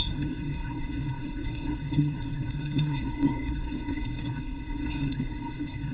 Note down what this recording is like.
two small omnis in two empty bottles...rain is starting...